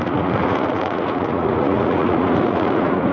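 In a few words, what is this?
jet aircraft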